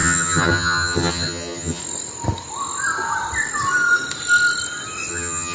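Birds singing faintly, a string of short clear whistled notes and brief glides, over a steady high insect drone. A few footsteps sound in the first second or so.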